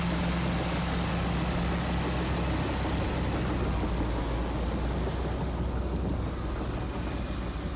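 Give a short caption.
Caterpillar crawler loader's diesel engine running, loud and steady.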